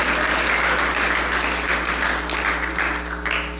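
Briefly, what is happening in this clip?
Congregation applauding.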